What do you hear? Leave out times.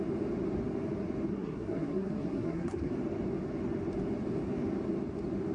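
Steady cabin noise of a Boeing 737-500 taxiing on the ground, its CFM56-3 engines running with an even, mostly low rumble.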